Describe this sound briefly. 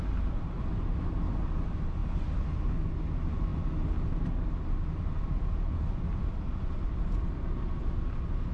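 Mazda ND Roadster driving along: a steady, low engine drone mixed with tyre and road noise.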